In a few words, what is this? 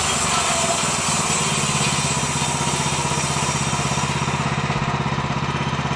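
sawmill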